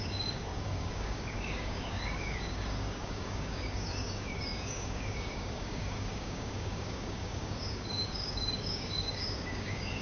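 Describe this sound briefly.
Dawn chorus of garden birds: several birds singing and calling over one another.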